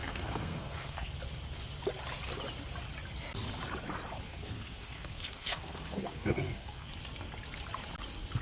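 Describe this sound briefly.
Water lapping and sloshing around a small wooden boat, with a few short knocks against its planks, under night insects chirping in a steady rhythmic pulse.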